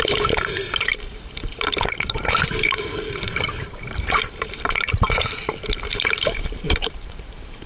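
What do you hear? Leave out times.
Underwater sound: irregular bubbling and gurgling with scattered crackles and clicks, coming in uneven bursts.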